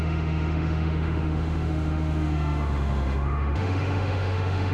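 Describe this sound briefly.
John Deere 8410's six-cylinder diesel engine running steadily under load, with a deep droning hum and fainter higher steady tones, while the tractor pulls a disc through corn stalks.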